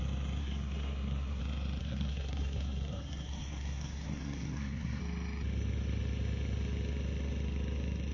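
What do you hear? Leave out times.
Diesel engines of earthmoving machinery running steadily at close range.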